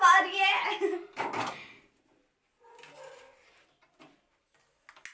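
A voice speaking briefly, then near the end a few sharp clicks from a hand-held spark gas lighter pressed at a gas stove burner.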